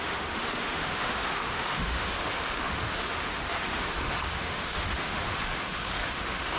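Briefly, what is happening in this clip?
Steady rain falling, with a few sharp drop ticks standing out here and there.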